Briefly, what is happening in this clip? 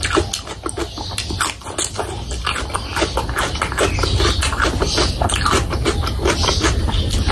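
Close-miked chewing and biting of fish curry eaten by hand, with wet smacking and clicking mouth noises.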